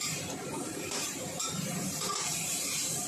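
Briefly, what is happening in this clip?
Metal spatula scraping and clinking against a stainless steel wok as julienned carrots are stir-fried, with a steady sizzle underneath.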